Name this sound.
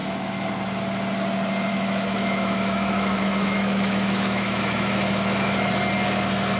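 tractor engine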